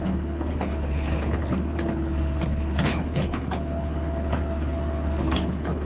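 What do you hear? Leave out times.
Excavator's diesel engine running steadily under work, with scattered knocks and clanks of the bucket and frozen chunks of soil being dug and dropped.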